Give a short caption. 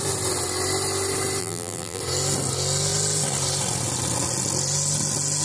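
Honda four-stroke brushcutter running under load with a trimmer-line head cutting grass.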